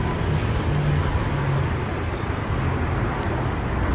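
A steady low mechanical rumble under an even hiss, with no distinct knocks or changes.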